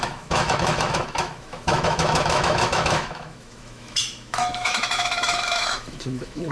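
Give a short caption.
Cookware being handled while garlic is stirred in a small frying pan.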